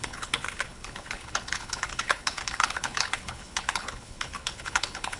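Typing on a computer keyboard: a run of quick, irregular keystrokes as a web address is typed in.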